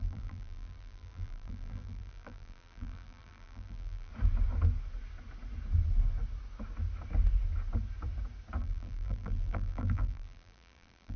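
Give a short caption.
Kayak paddle strokes, with water splashing and dripping off the blades in short irregular clicks and splashes.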